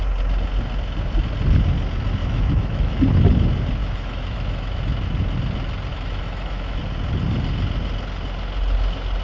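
Flatbed recovery truck's engine idling steadily while it powers the loading crane, with a few brief low rumbles about one and a half and three and a half seconds in.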